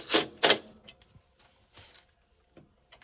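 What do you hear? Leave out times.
Power drill driving in the screws that hold a washer's motor stator.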